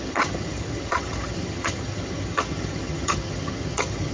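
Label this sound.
hoe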